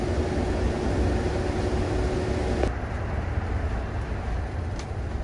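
Steady low road and engine rumble inside a moving RV's cab at highway speed. A faint steady hum in the mix and some of the higher hiss cut off abruptly about three seconds in, while the rumble carries on.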